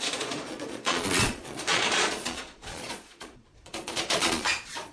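Expanded polystyrene packing foam squeaking and scraping against itself as a large moulded foam shell is prised up and lifted off, in several uneven bursts, loudest between about one and two and a half seconds in.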